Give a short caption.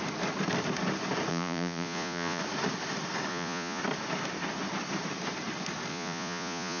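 Dog sled runners gliding over snow behind a pulling dog team: a steady, even rushing noise with a few mild swells.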